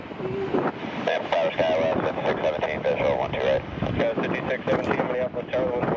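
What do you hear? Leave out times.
Wind buffeting the microphone over the steady low running of a taxiing Airbus A350-900's Rolls-Royce Trent XWB engines, with indistinct voices at times.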